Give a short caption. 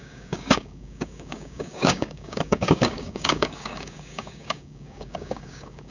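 Hands handling a toy blaster in its cardboard-and-plastic packaging: scattered rustles and small plastic clicks.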